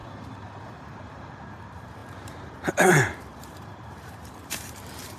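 A man's brief, breathy sigh, falling in pitch, about two and a half seconds in, over a faint steady outdoor background with a couple of soft clicks.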